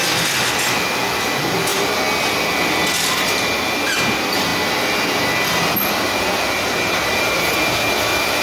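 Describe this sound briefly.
Heavy three-drum steel floor roller being rolled over newly laid vinyl floor tiles, a steady rolling noise with a few clicks and squeaks from its frame.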